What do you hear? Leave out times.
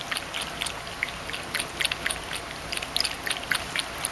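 Ragdoll cat lapping water from a small bowl, a quick regular run of tongue clicks.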